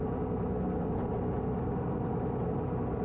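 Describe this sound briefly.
Case IH Puma 240 tractor's six-cylinder diesel engine running steadily under load, pulling a plough.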